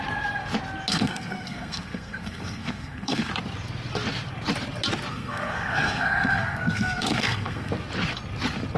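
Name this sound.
mixing bowl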